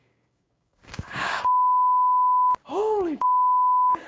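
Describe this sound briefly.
A young man yells in loud drawn-out cries, and two flat beeps of a censor bleep cut over his words.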